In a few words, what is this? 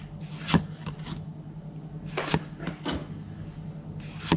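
trading cards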